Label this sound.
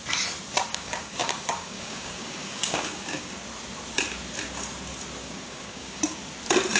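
object handling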